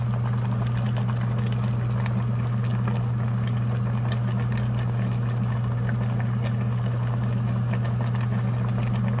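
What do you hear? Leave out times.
Kimchi bean-sprout soup simmering in a steel pot, with scattered small bubbling pops over a steady low hum.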